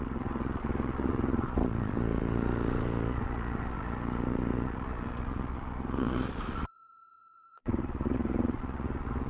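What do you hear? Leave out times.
Motorcycle engine running under way.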